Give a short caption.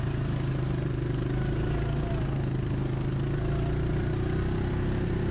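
Yamaha Grizzly 700 ATV's single-cylinder engine running steadily while riding along a dirt trail.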